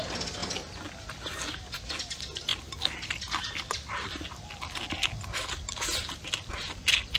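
Close-up eating sounds: a person slurping rice noodles and chewing mouthfuls of noodles and rice, with many short wet smacking and crackling clicks. A low thump near the end.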